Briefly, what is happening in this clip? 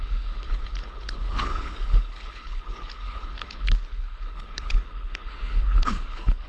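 Wind buffeting an action camera's microphone over sea water lapping and splashing against a stand-up paddleboard, with many sharp ticks of water drops hitting the camera housing. A faint steady tone runs underneath throughout.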